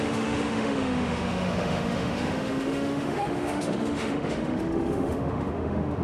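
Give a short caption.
Engine of a heavy-duty Ford work truck towing a loaded trailer, running steadily as it waits.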